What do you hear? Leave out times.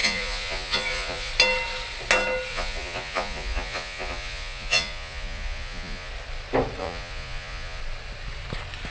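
A tomato masala sizzling in oil in an aluminium kadai, stirred and scraped with a metal spoon. The spoon clicks against the pan many times, and some strikes set the pan ringing briefly.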